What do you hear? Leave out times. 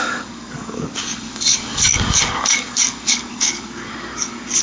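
Steel lock nut being spun by hand along a threaded bicycle axle.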